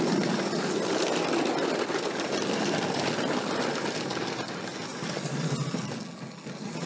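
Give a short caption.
LEGO 7938 passenger train running on plastic track.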